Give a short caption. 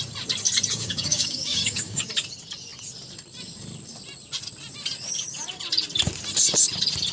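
Small finches chirping in rapid, high-pitched clusters of twitters.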